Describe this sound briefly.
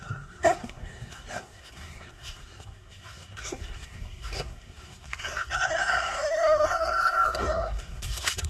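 Chickens clucking and calling.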